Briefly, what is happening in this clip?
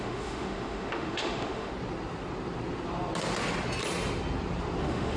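Sharp metal clinks of a T-handle wrench on the front brake caliper's mounting bolts as they are tightened.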